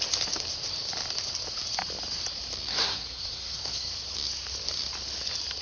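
Distant horse cantering on arena dirt: faint, irregular hoofbeats, with a slightly louder thud about two and a half seconds in. A steady high-pitched hum runs underneath.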